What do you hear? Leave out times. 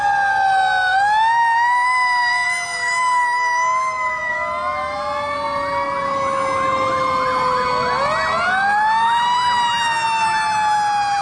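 Several fire-truck sirens wailing at once as fire apparatus drive past, their pitches overlapping in slow rises and long falling glides.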